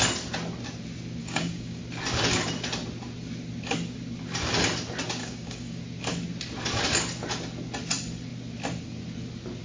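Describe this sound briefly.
Tecumseh 8 hp rototiller engine being pull-started: about a dozen short rope-pull strokes at uneven intervals, the engine turning over but never catching. It will not start because the fuel shutoff valve on the bottom of the carburetor is closed.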